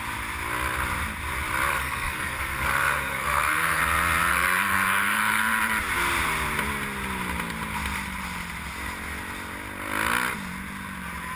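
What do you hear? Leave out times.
Kawasaki KX250F four-stroke single-cylinder motocross engine under way, revving up and dropping back over and over as it accelerates and shifts gear, with wind rush on the helmet-mounted camera.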